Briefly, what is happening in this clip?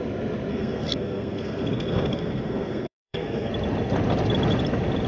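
Vehicle driving on a dirt road, heard from inside the cab: steady engine and tyre rumble.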